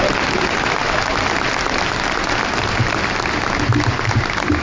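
Audience applauding, heard faintly as many scattered claps that thin out toward the end.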